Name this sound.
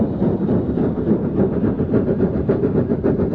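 steam locomotive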